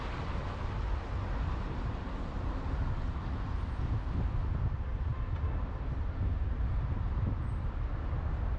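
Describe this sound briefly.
Wind buffeting the microphone and road rumble from a bicycle being ridden along a wet street: a steady low rush.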